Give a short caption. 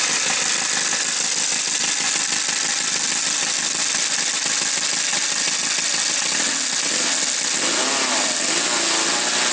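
Saito FG-57 twin-cylinder four-stroke gasoline model-aircraft engine running steadily.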